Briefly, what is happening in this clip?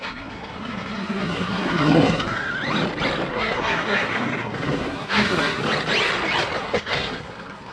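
Electric brushless motor of a Traxxas Maxx RC monster truck whining as it drives at speed on wet pavement, with tyre noise.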